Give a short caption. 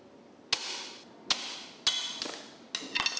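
A heavy fish knife striking hard through a large tuna's tail and bone onto a wooden cutting board.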